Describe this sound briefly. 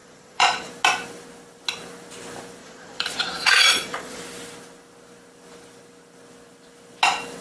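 Knife clinking and scraping against a ceramic plate while slicing wedges from a soft steamed cake: a series of sharp clinks in small groups.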